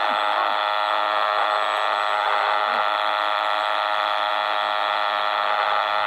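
Electric RC plane's 200 W brushless outrunner motor and propeller running at steady throttle in cruise: an even, unchanging buzzing whine.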